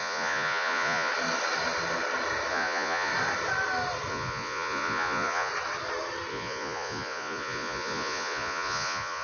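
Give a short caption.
Chickens clucking and a rooster crowing several times, over a steady, even hum from a distant Cebu Pacific ATR 72 turboprop airliner taxiing on the runway.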